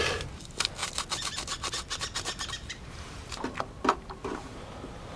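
Hands making instant coffee in a metal camp mug: a hissy rush stops in the first half-second, then a quick run of scratchy clicks for about two seconds, then a few light metal clinks against the mug.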